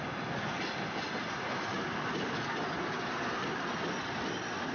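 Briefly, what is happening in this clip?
Freight train of open hopper wagons rolling steadily past close by, its wheels clicking rhythmically over the rail joints.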